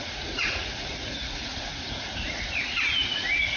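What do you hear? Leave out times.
Canada geese and their nearly grown goslings calling with short, high peeps and whistles that come in scattered clusters, over a faint outdoor background.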